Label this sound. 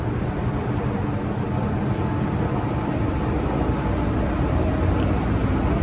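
subway train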